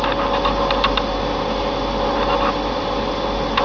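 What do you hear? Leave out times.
Three short runs of small button clicks, a few quick presses each, as the media-centre menus are stepped through, over a steady electrical hum.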